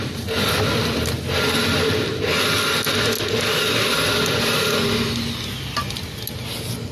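Metal hydraulic pump parts being handled: rough rubbing and scraping in about five strokes of a second or so each, with a few sharp metallic clicks, over a faint steady hum.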